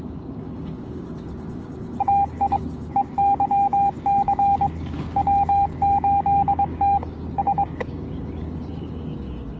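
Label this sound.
engine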